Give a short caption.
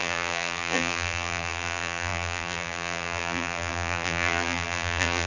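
Blended chili and shallot spice paste sizzling in hot oil in a wok, stirred with a metal slotted ladle that clicks against the pan a few times.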